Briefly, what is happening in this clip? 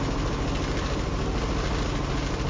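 Helicopter engine and rotor running steadily: a loud, even drone with steady low tones.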